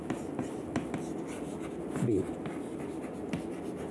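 Chalk writing on a chalkboard: faint scratching with small taps as the letters are drawn.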